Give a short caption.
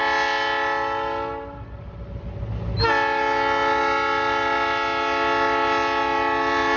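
Diesel locomotive's air horn sounding the grade-crossing signal: two long blasts, a short one and a final long one. After it, the passenger cars roll past with a steady rumble and wheel clatter.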